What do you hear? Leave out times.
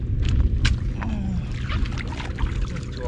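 Wind rumbling on the microphone, with scattered small clicks and splashes from someone wading and working a stick in shallow river water.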